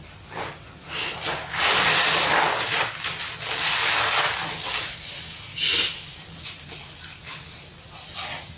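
A soap-foam-laden sponge squeezed by hand several times, the foam hissing and squelching with each squeeze. The loudest squeeze comes about two seconds in, with a short sharp one near six seconds.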